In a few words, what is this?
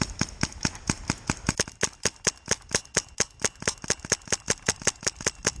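paintball marker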